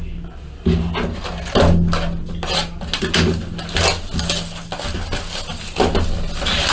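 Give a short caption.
Cardboard trading-card hobby box being opened and its foil packs handled, with scattered knocks and scrapes.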